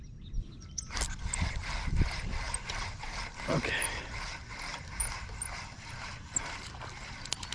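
Spinning reel being cranked, its gears and clicking mechanism ticking rapidly and steadily from about a second in until near the end, as a hooked catfish is reeled in on a bent rod.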